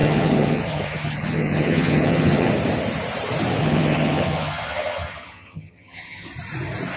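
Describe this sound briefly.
Rough Baltic Sea surf breaking and washing up a sandy beach, a steady rushing that swells and eases with each wave.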